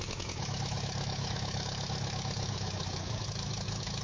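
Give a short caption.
Belarus 510 tractor's diesel engine idling steadily, its fuel pump freshly rebuilt and adjusted.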